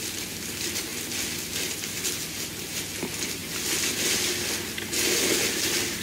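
Soft rustling and crinkling of cotton fabric layered with Insul-Bright insulated lining as hands handle and smooth it, swelling louder about four and a half seconds in.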